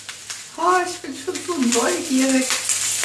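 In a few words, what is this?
plastic wrapping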